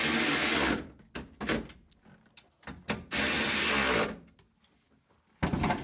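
Hands working on wiring behind a car's dashboard: two loud, noisy rasps about a second each, a few seconds apart, with scattered clicks and knocks between them.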